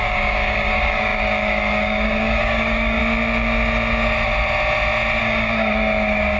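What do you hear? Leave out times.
Yamaha FZ1's inline-four engine under way.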